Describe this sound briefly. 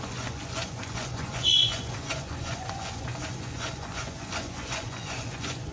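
A silicone spatula stirring foaming jaggery syrup in a nonstick pan.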